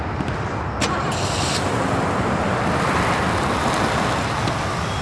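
Steady rushing background ambience with a short click about a second in.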